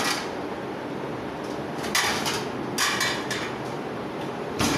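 Deep pull-out kitchen drawer with a metal dish basket being slid open and pushed shut on its runners, the plates and pans inside rattling, with a sharp knock near the end as it closes.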